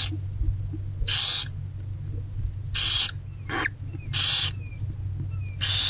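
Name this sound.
barn owl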